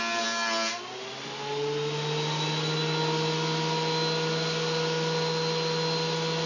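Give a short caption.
Ridgid benchtop thickness planer running. The motor's whine sags in pitch while a board is being cut.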